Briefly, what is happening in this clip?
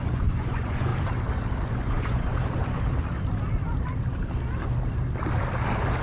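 Wind rumbling on the microphone over the wash of sea water against the rocks of the shore.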